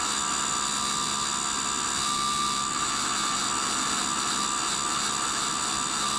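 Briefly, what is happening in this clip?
Reinforced abrasive cutoff wheel on a tool and cutter grinder grinding through a spinning high-speed steel tool blank held in the motorized work head, under slow feed: a steady grinding hiss over the even hum and whine of the wheel and work-head motors.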